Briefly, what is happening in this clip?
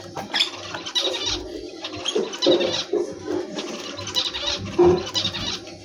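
Rosy-faced lovebirds chirping in short rapid bursts of chatter.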